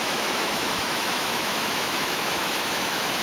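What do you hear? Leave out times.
Whitewater rapids of a mountain river rushing over boulders: a loud, steady rush of water.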